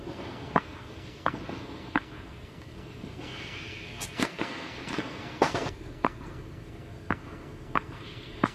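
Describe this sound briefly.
Tennis ball bouncing on the court and struck by a racket on serves, heard as a string of irregular sharp pops that ring briefly in a large indoor tennis hall.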